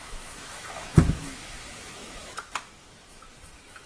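Handling noise from a sheet-metal power supply case being turned over in the hands: one sharp knock about a second in, then a few light clicks.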